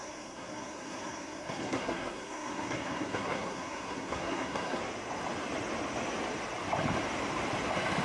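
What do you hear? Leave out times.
Seibu 2000 series electric commuter train running in and slowing.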